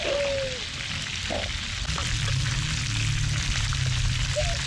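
Chicken frying and sizzling in a skillet over a wood fire, with a few clinks of a metal spoon against a stainless pot. From about halfway, cooked peas and their liquid pour out of the pot into a plastic bowl. There are two short falling squeals, one near the start and one near the end.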